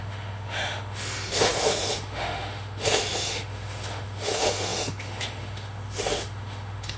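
A person slurping instant cup-ramen noodles off chopsticks in about five short bursts, the loudest about one and a half seconds in, over a steady low hum.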